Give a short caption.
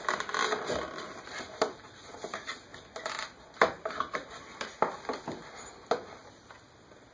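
Cardboard packaging from a laptop's accessory box being handled and rummaged through: irregular rustling and crinkling with scattered sharp taps and knocks.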